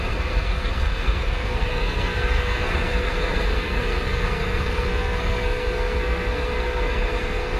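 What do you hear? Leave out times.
Sea-Doo personal watercraft engine running steadily at high speed, its drone holding one pitch, over a rough rushing of wind and water.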